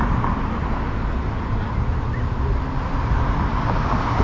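City street traffic at an intersection, with cars driving through, over a steady low rumble.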